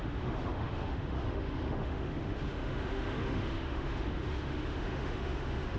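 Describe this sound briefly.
Honda Super Cub C125's single-cylinder four-stroke engine pulling away.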